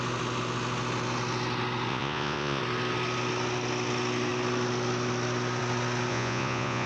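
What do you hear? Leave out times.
Septic-tank vacuum truck's engine and suction pump running steadily at a constant speed, a loud even hum that does not change. The suction hose is laid out to the tank.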